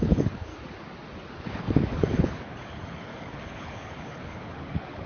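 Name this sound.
wind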